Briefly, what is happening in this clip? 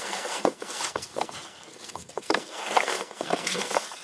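Hand work on the transfer case: irregular rustling, scraping and light clattering with scattered small clicks while the clear fluid-fill hose is worked free of the vent.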